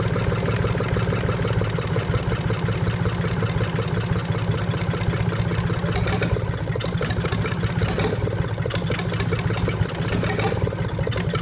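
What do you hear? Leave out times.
Mitsubishi L3E three-cylinder diesel engine running on a stand with its rocker gear exposed.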